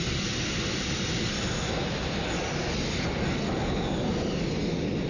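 Wet abrasive-blasting nozzle firing fine crushed glass, a steady loud hiss. A thin high whistle glides upward and dies away about one and a half seconds in. The flow is faltering, which the operator puts down to a small blockage in the line.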